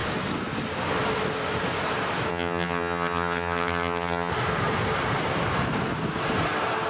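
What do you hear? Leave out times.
South Western Railway Class 450 Desiro electric multiple unit passing below and running away along the tracks: a steady rumble of wheels on rail with a humming tone through it that fades and returns.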